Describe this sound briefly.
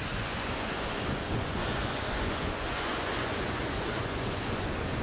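Ocean surf breaking and washing over lava rocks, with steady wind buffeting the microphone in a deep rumble.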